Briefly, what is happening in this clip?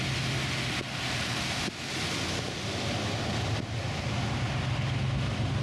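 Heavy rain pouring onto a flooded street, a steady hiss over a low hum.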